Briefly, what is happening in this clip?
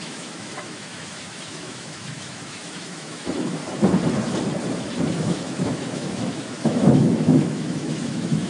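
Heavy rain falling steadily, with several rolls of thunder rumbling over it.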